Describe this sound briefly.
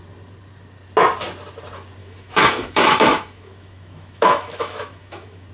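A knife blade knocking and scraping against the bottom of a speckled enamel roasting pan as it slices through raw meatloaf mixture.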